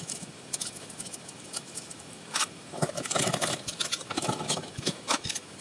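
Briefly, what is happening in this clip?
Ceiling fan parts and small hardware being handled: faint, irregular clicks, clinks and rattles in short clusters with quiet gaps between them.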